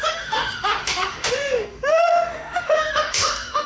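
A person laughing in short, high-pitched bursts, broken by a few sharp clicks, the loudest near the end.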